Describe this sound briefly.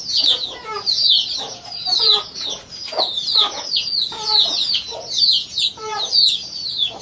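Chickens.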